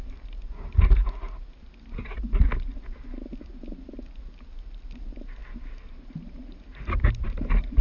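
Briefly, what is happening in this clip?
Underwater sound picked up through a GoPro's housing: low rumbling and gurgling of water moving around the camera.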